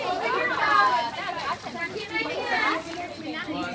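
Children's voices talking and calling out over one another.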